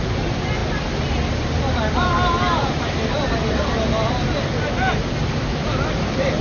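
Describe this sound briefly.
Heavy rain falling steadily on a street.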